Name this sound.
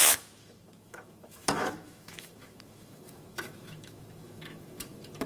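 power ratchet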